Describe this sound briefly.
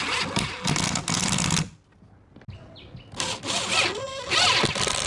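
Cordless drill-driver driving screws into pine boards in several bursts.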